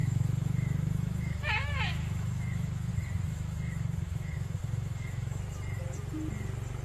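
Outdoor ambience dominated by a steady low rumble. Over it, a short high chirp repeats about one and a half times a second, and a single warbling call rises and falls once about one and a half seconds in.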